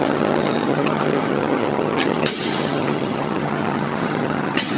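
Tractor-drawn aerial fire truck's diesel engine running steadily, with two sharp clacks, one about two and a half seconds in and one near the end.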